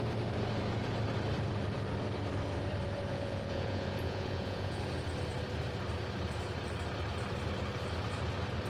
Soundscapes > Other
Hand-fed wood chipper idle and shutoff
A Bandit Intimidator 12XP hand-fed towable wood chipper idles in front of a residence in the Riverdale neighbourhood of Whitehorse, Yukon. When the chipper shuts off at around the 2:15 mark, the sound of a metal rake on a concrete sidewalk and asphalt road can be heard. Recorded on handheld Zoom H2n in stereo on August 26, 2025.
Bandit-intimidator-12XP, chipper, city, engine, field-recording, idle, idling, noise, rakes, raking, riverdale, shut-off, sidewalk, tree-pruning, whitehorse, wood-chipper, yukon